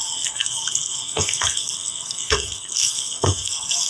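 Spoon stirring a thick, wet curry of chana dal and aubergine in a pan: about five short wet knocks and scrapes against the pan over the last three seconds.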